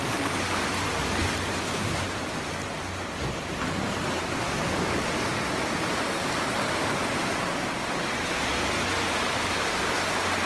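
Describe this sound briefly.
Small sea waves breaking and washing in over a stone-paved ramp close to the microphone.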